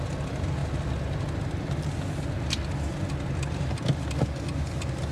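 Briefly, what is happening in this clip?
Car driving, heard from inside the cabin: a steady low engine and road rumble with a few faint clicks.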